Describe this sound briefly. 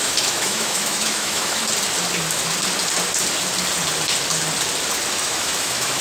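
Steady rain, an even hiss with many small drops ticking close by. Faintly under it, a low sound wavers in pitch on and off.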